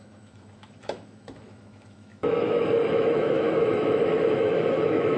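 A utensil clinks lightly about a second in. A little over two seconds in, a restaurant wok station starts a loud, steady rushing noise with a low hum that switches on suddenly and holds.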